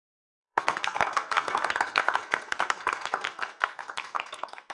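Applause: many hands clapping. It starts about half a second in and fades away near the end.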